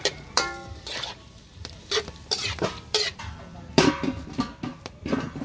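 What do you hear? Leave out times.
Metal spatula scraping and clacking against a wok as vegetables are stir-fried over sizzling heat, in quick, irregular strokes.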